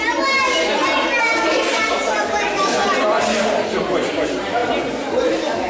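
Indistinct chatter of many overlapping voices, children's among them, in a large hall.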